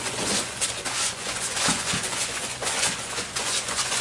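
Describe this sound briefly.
Doberman puppies about six weeks old scrambling and tussling over a flirt pole lure in a box of wood shavings: paws scratching, shavings rustling and many small knocks.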